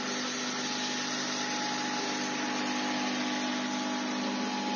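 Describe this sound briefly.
Seed magnetic separator running with sunflower seeds.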